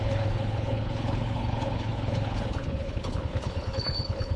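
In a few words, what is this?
motorcycle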